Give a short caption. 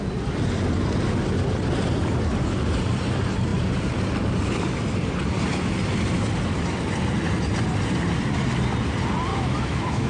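Boat engine idling with a steady low hum, mixed with water lapping and wind on the microphone.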